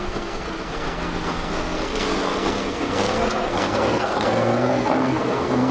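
Diesel engine of a Mercedes-Benz 6x6 trial truck running hard under heavy throttle. Its pitch holds steady for a second or two at a time, with a few sudden shifts.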